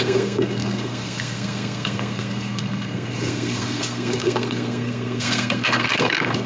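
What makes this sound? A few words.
pliers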